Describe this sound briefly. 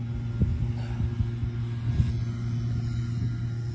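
Steady hum of a small pitching machine's motor running.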